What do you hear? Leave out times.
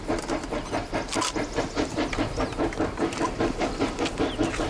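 China Railways JS-class 2-8-2 steam locomotive working a freight train, its fast, even exhaust beats growing louder as it approaches.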